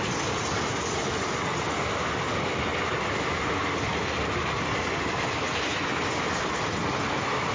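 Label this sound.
train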